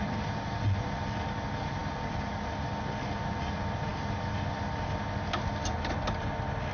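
HP Color LaserJet Pro M277fw colour laser printer running as it processes a print job: a steady mechanical hum with a thin whine, a low thump about a second in, and a few sharp clicks around six seconds in.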